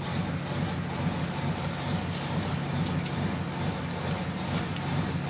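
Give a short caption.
Sportfishing boat's engine idling, a steady low hum, with wind and water noise over it.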